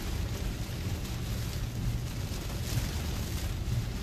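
Heavy rain falling steadily on a moving car's roof and windshield, heard from inside the cabin, over a deep, continuous rumble of the car on the wet road.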